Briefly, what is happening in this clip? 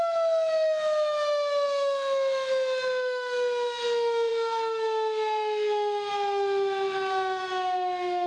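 Sterling M10 civil defense siren sounding a loud steady tone during a siren test.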